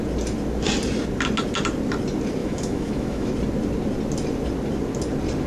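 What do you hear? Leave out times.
Computer keyboard and mouse clicks.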